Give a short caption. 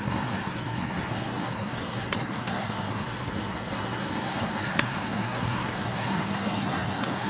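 Handheld butane torch flame hissing steadily as it is played over pork on a charcoal grill, with a few sharp pops.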